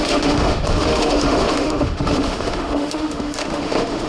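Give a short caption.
Giant Fathom 2 hardtail mountain bike riding downhill on a dirt trail: tyres rolling with a steady rumble, sharp rattles and knocks from the bike over bumps, and a steady buzzing tone throughout.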